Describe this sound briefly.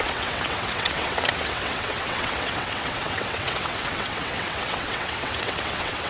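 Steady rain: an even hiss of falling rain with many separate drops striking close by.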